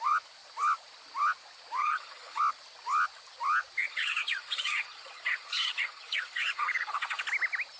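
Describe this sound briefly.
White-rumped shama singing over a babbling stream.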